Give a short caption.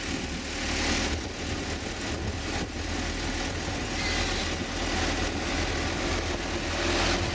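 Diesel farm machinery engines running steadily.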